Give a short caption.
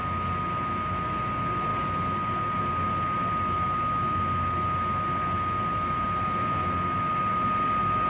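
Erema RM160E plastic recycling extruder line with cutter compactor running: a steady, loud machine drone with a high steady whine over it and a low hum that swells and fades unevenly.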